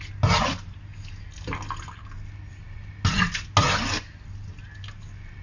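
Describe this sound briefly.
Metal slotted ladle scraping and clinking against a wok and bowl while scooping out stir-fried vegetables: a run of short scrapes and knocks, about seven in all.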